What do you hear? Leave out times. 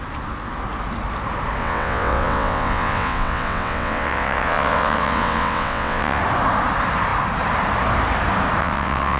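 Continuous rushing noise of riding a bicycle along a paved path, with wind on the microphone and tyre noise, and road traffic passing alongside.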